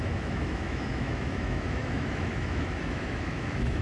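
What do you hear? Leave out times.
Steady low rumble of engine and airflow inside a small private jet's cabin as it lands and rolls out along the runway.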